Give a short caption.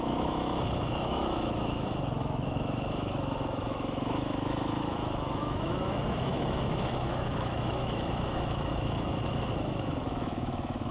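Motocross bike engine revving and shifting as it is ridden hard round a dirt track, heard from on board.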